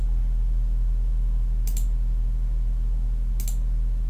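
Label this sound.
computer mouse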